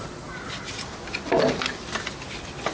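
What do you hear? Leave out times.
Cordless drill with a small bit drilling a pilot hole through a timber guide into a concrete fence post.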